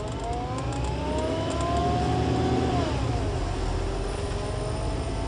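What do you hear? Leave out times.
Solaris Urbino 18 IV articulated bus with a DAF diesel engine and Voith Diwa 6 automatic gearbox.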